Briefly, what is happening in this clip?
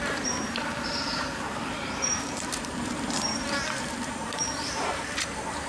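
Soft clicks and crunches of grilled chicken being pulled apart by hand and chewed.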